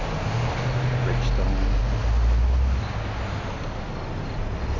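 Road traffic passing: a steady rush of tyre and engine noise with a deep rumble that swells about halfway through and again near the end.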